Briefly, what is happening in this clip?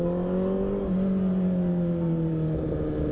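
Sportbike engine pulling away from low speed.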